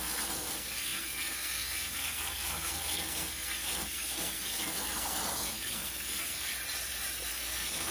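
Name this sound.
faucet sprayer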